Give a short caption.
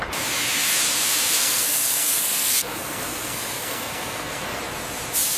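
Factory machine noise with no speech.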